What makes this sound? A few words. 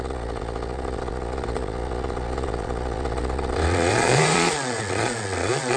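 chainsaw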